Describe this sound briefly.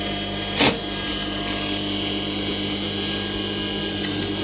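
Steady hum of a sewing machine's motor running while fabric is positioned under the presser foot.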